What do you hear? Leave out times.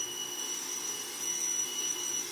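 Greenworks pressure washer running steadily as it sprays: a constant motor-and-pump whine with several high, unchanging tones over the hiss of the water jet.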